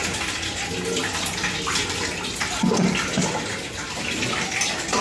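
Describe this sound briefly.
Kitchen tap running steadily, water splashing into a pan, with a few short knocks.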